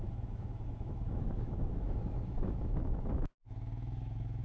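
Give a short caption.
Motorcycle engine running steadily while being ridden, with a rattly hum.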